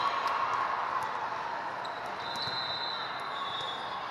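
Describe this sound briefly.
Indoor volleyball rally in a large hall with several courts: sharp ball contacts and short high shoe squeaks on the sport-court floor over a steady din of crowd chatter.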